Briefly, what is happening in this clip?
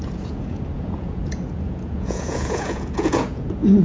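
Close-up eating sounds of rice vermicelli noodles eaten with chopsticks.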